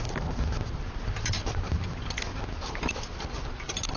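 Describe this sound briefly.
Small metal parts and a screwdriver clicking and clinking against the gears and shift linkage of an opened manual transaxle, a dozen or so short taps at irregular intervals.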